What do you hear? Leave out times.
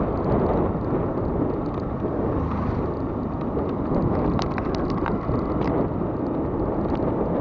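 Riding noise from a moving Yamaha Ray ZR scooter, heard from a camera mounted on the scooter.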